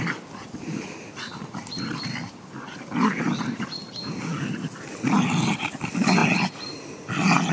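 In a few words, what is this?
dog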